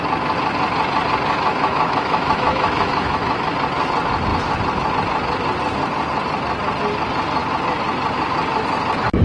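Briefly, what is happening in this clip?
Steady mechanical drone of a running engine or power unit, with a fast even flutter in its tone.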